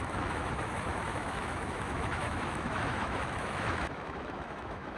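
Car driving through a road tunnel: steady road and tyre noise with a rushing hiss, echoing off the tunnel walls. The hiss lessens about four seconds in.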